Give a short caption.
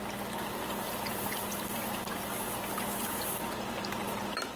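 Small HHO (oxyhydrogen) torch burning with a steady hiss as its flame heats a piece of lava rock red-hot, over a trickling, bubbling sound and a low steady hum.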